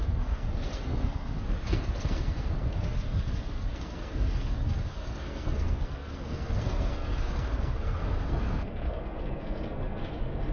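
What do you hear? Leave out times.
Street ambience of road traffic on a wide city road.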